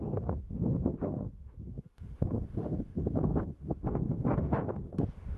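Wind gusting over the camera microphone on an exposed mountain ridge, an uneven low rumble that swells and fades, with a brief lull about two seconds in.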